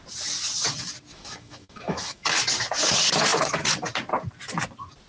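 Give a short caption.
Rustling handling noises close to the microphone in two bursts.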